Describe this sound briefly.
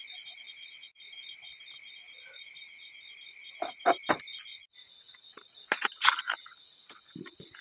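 Insects trilling steadily and high in the background.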